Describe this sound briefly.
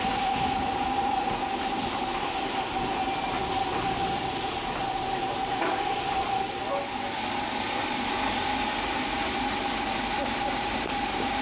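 LMS Royal Scot class steam locomotive 46100 hissing steam from its cylinders as it moves slowly, with open drain cocks blowing.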